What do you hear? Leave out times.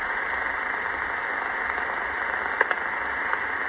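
Steady hiss of empty-channel band noise from a 1978 President Washington CB transceiver's speaker, receiving on upper sideband with no station transmitting.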